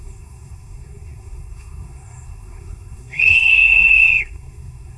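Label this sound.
whistle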